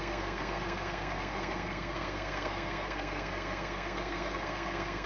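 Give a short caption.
Lagun milling machine running steadily.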